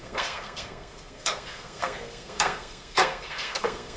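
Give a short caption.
Old limestone-quarry conveyor and its chain drive running, with irregular metal clanks and rattles.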